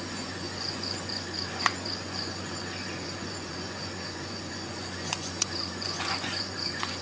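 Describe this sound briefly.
Leatherman Raptor rescue shears being handled: scattered sharp metal clicks as the folding handles are opened and moved.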